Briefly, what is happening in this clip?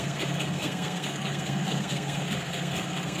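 Motorised sewing machine running as it stitches fabric: a steady motor hum under a fast, even needle clatter.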